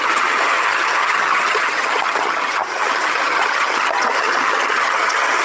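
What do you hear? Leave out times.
Small lake waves lapping against a rocky shore.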